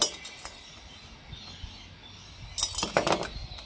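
Finned metal chainsaw cylinders clinking and knocking as they are handled and set down on a tabletop: a few sharp clinks at the start and another cluster about three seconds in.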